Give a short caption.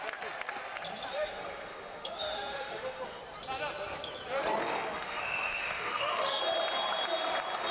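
Basketball game sound on a hardwood court: the ball bouncing, players' sneakers squeaking, and players and coaches calling out.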